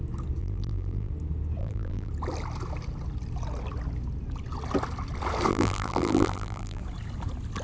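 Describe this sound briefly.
Water splashing and sloshing as a person wades through chest-deep muddy pond water, with a steady low rumble underneath.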